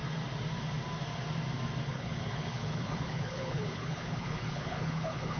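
Eurocopter Super Puma twin-turbine helicopter running on the ground with its rotors turning, a steady low drone, as it is prepared for takeoff.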